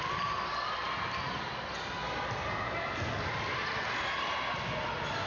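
Steady background of a busy volleyball hall with several courts in play: many voices talking and calling, with volleyballs thudding and bouncing, all echoing in the big room.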